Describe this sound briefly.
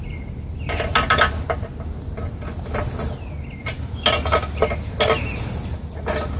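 Small metal parts of a pedal tractor being handled during reassembly: irregular clusters of light clicks, taps and rattles from the drive chain and metal fittings, with short pauses between.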